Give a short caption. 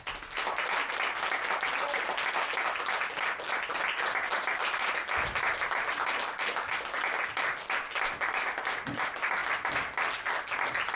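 A small audience applauding.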